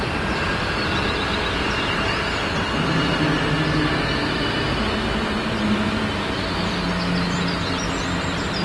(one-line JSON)
{"title": "Gare de Poix-Saint-Hubert, Saint-Hubert, Belgique - Station ambience", "date": "2022-05-28 08:50:00", "description": "Railway crossing bell, train coming, a few birds.\nTech Note : SP-TFB-2 binaural microphones → Olympus LS5, listen with headphones.", "latitude": "50.02", "longitude": "5.29", "altitude": "322", "timezone": "Europe/Brussels"}